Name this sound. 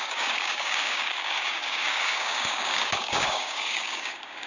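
plastic wrapping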